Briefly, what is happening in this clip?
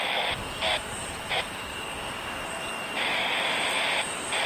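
Bombardier CRJ regional jet's two rear-mounted turbofans running at taxi power, a steady rumble and hiss. Louder bands of hiss cut in and out abruptly several times.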